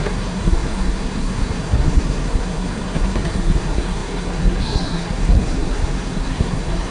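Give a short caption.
A steady low rumble of background noise.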